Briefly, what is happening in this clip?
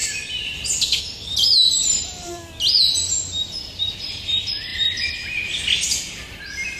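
Several birds chirping and singing, a dense run of short high calls and quick downward-sweeping notes.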